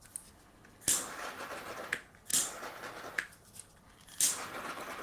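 Small handheld torch fired in three short hissing bursts, each about a second long, passed over fresh epoxy resin on acrylic keychains to clear bubbles from the surface.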